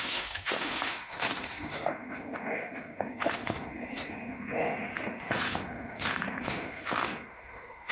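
Footsteps crunching over dry leaf litter, sticks and rock, irregular at one to two steps a second. A steady high-pitched insect trill runs behind them.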